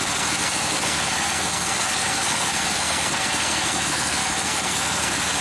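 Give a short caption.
Band sawmill running steadily, its blade cutting through a trembesi (rain tree) log: a loud, even mechanical sound with a sawing hiss.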